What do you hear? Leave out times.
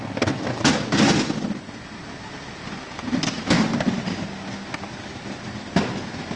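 Faun Variopress rear-loader garbage truck emptying waste bins.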